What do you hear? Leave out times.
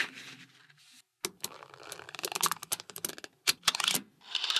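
Small magnetic balls clicking and snapping together in quick, irregular clicks as rows are laid down and pressed into place.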